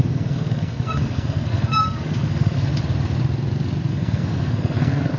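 Motorcycle and truck engines running in slow street traffic, a steady low rumble. Two short high-pitched chirps come about a second and two seconds in.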